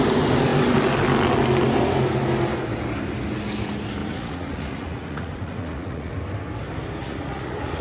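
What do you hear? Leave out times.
A field of USRA stock cars running on a dirt oval, their V8 engines blaring together as the pack passes the grandstand.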